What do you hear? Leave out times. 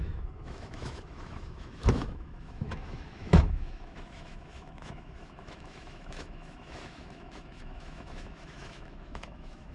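Half a dozen separate knocks and clunks.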